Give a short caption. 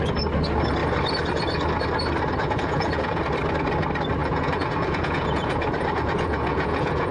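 Excavator's diesel engine running steadily.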